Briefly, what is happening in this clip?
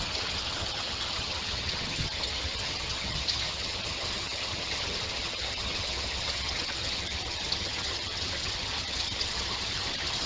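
Heavy rain falling on a concrete driveway and street: a steady hiss with scattered sharper drop ticks.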